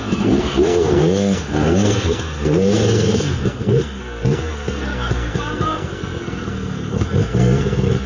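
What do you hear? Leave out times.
Off-road motorcycle engines revving up and dropping back in uneven bursts as the bikes claw up over rocks.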